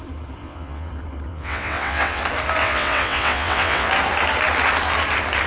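Applause from a crowd, a dense clatter of clapping that starts suddenly about one and a half seconds in, over a steady low rumble.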